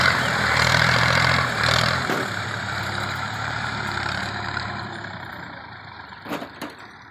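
Massey Ferguson 240 tractor's three-cylinder diesel engine running steadily while it drags a rear levelling blade through loose soil. The engine fades as the tractor pulls away, and two short knocks come near the end.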